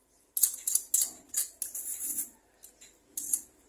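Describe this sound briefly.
Kitchen tap water running into a steel pot to rinse cut squash and green chilies.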